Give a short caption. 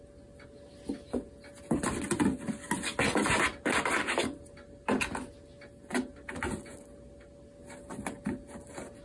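Kittens scrabbling in and against a cardboard box: bursts of scratching, rustling and light knocks on the cardboard.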